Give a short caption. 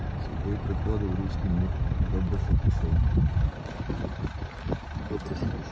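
Low, steady rumble of a car driving, heard from inside the cabin, with faint, indistinct voices talking.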